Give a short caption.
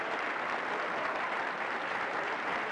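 A crowd applauding steadily.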